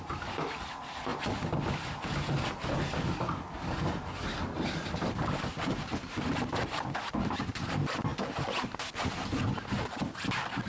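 A clothes iron rubbed back and forth over Dacron fabric stretched on a wooden boat frame, the fabric scuffing and rustling under it in irregular strokes with small knocks. The heat is shrinking the Dacron tight and taking out its wrinkles.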